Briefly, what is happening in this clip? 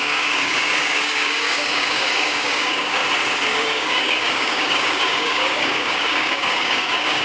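Agrimate chaff cutter driven by a 3 hp single-phase electric motor, running steadily while its blades chop green fodder being fed in by hand.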